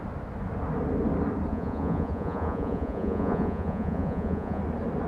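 Steady outdoor background noise: an even low hum with a few faint, short high chirps in the middle.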